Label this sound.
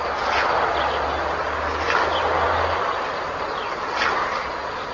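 scythe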